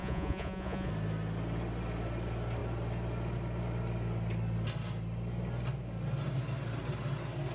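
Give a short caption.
Compact tractor with a front loader bucket, its engine running steadily under way.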